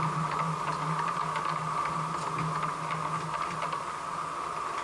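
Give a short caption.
Model train running on the layout.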